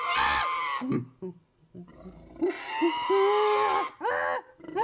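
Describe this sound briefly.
Ape-like creature screams built from layered primate calls, coming in three long, shrill outbursts with short rising hoots between them.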